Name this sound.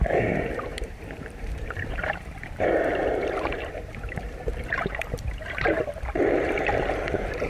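water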